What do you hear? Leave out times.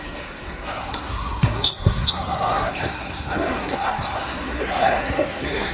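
Players' voices calling and chatting in a reverberant sports hall, with a volleyball bouncing on the hardwood court.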